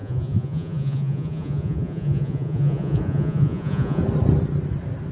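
Papery rustling and tearing of a corn husk being peeled back by hand, loudest around the middle, over a steady low hum.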